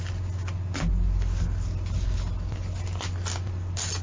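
A few light clicks and taps of trading cards and plastic card sleeves being handled and set down on a table, over a steady low hum.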